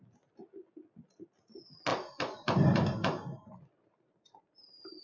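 Fireworks and firecrackers going off: a cluster of loud bangs about two seconds in, with smaller scattered pops around them. A high whistle slides slowly down in pitch near the end.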